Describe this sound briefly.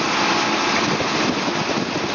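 Potato harvester and the tractor pulling it running steadily, with potatoes tumbling off the discharge elevator into a trailer bin lined with a flexible hopper, making a dense, continuous rattling clatter.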